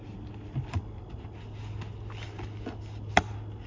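Lid of an ICECO JP40 12 V fridge-freezer being lowered and shut, with a couple of light knocks about a second in and one sharp latch click near the end. The click is the sign that the lid has latched shut.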